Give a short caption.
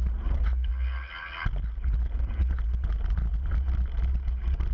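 Wind buffeting the microphone of a camera riding on a downhill mountain bike, over the rattle and clatter of the bike and its tyres on a rough dirt trail.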